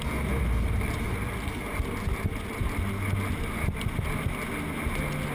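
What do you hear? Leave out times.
Mountain bike rattling down a rough dirt trail, a steady low rumble with wind buffeting the camera microphone and sharp knocks as the bike hits bumps.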